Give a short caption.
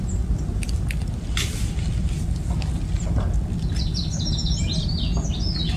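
Small birds chirping.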